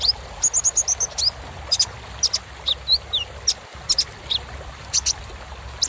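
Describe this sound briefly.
Van Hasselt's sunbird (kolibri ninja) singing: long, tightly packed runs of thin, high chirps and short sweeping whistles, over a steady faint hiss.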